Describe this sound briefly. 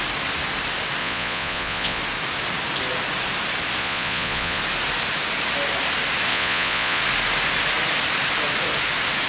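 Steady rain falling, an even hiss throughout.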